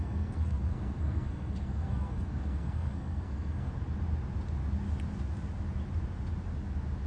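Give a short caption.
Steady low rumble of a vehicle heard from inside its cabin.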